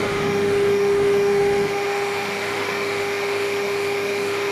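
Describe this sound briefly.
Steady machine noise from a 4000-tonne Kramatorsk hot forging press running idle: an even hiss with a steady mid-pitched whine.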